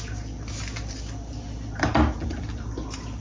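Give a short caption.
Wooden salt grinder giving a last short grind over the bowl.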